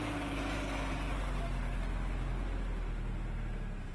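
Thaco Forland dump truck's diesel engine running as the truck rolls slowly past at close range, a steady low hum with a rough noisy layer on top, easing off slightly near the end.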